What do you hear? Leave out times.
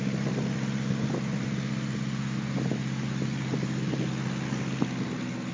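Piston engine of a vintage light aircraft droning steadily, with a few short clicks over it.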